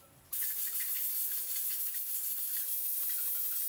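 Pressure cooker on a gas burner venting steam through its valve: a loud, steady hiss that starts suddenly about half a second in. A steady hiss like this is the sign the cooker is up to pressure with the pig's trotters inside.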